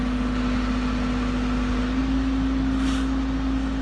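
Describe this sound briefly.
A steady hum at one unchanging pitch over a low rumble.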